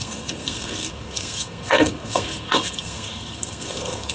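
Wooden spatula stirring mashed potato stuffing in a stainless steel pan, with two sharp knocks of the spatula against the pan about two seconds in, under a second apart.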